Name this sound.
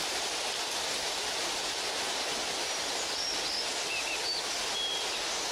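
water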